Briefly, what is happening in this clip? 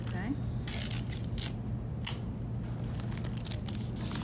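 Clear plastic book-jacket cover crinkling and rustling as it is folded and pressed around a hardback book, with tape being handled, over a steady low hum.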